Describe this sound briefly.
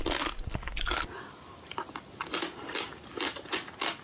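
Close-miked chewing of frozen passion fruit pulp: a dense run of crunching and crackling from the seeds.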